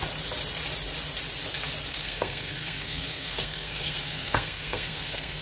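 Shell-on shrimp sizzling as they fry in margarine with onion and garlic in a frying pan, stirred with a wooden spatula that gives short knocks and scrapes against the pan now and then. The shrimp are being cooked until they turn red.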